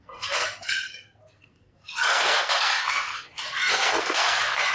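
Wooden handloom clattering and rattling as it is worked: two short bursts in the first second and a half, then two longer stretches of clatter.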